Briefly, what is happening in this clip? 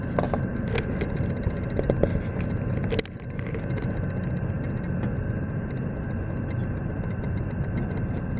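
Steady low background hum.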